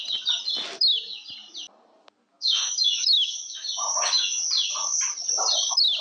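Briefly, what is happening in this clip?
Female yellow white-eye (kecial kuning) giving fast runs of short, high, downward-slurred 'ciak ciak' calls, a female call that puts males into breeding mood and sets them singing.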